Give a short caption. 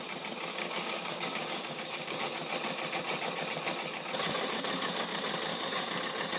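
A Toyota domestic electric sewing machine stitching a seam through canvas, running steadily at a fast stitch rate with a continuous rapid needle clatter.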